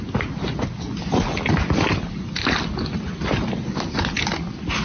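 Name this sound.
footsteps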